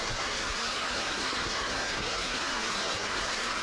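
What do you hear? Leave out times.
Steady rushing of wind through the mountain canyon, with gusts buffeting the microphone in frequent low thumps.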